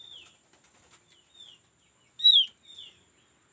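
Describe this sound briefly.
Opyor songbird calling.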